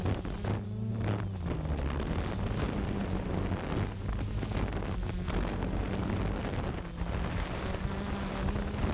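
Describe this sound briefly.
Small aircraft's motor and propeller running steadily, with wind rushing over the microphone.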